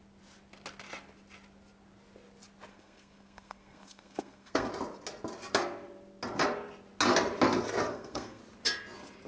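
A sheet-metal patch panel clanks and scrapes against a rusty steel inner fender as it is laid on it and shifted around to check the fit. The first half is quiet apart from a few light taps, then there are several sharp metal-on-metal clatters from about halfway in.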